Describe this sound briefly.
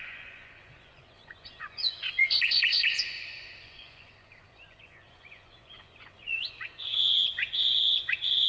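A songbird singing phrases of rapid chirps and trills, with short pauses between them, ending in a long fast trill.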